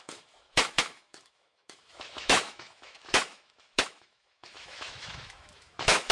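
Handgun firing a string of shots during a practical pistol stage, many in quick pairs about a fifth of a second apart, with short pauses between groups as the shooter moves between firing positions.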